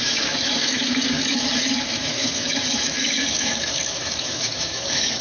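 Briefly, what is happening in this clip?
Spiced wine poured in a thick, continuous stream into a ceramic storage jar, splashing and foaming as it fills.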